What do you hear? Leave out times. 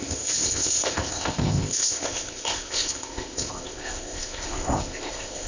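Handling noise: scattered small clicks, taps and rustles of a plastic cup and surface.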